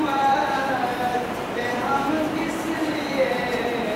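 A single voice with long held notes that slide from pitch to pitch, like sung or chanted recitation, over a steady background hiss.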